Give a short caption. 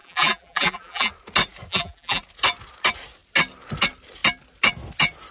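A hatchet chopping into the packed-snow inner wall of an igloo.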